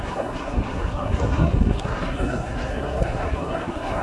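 Indistinct voices of people around a rugby field chatting and calling, over an uneven low rumble of wind on the microphone.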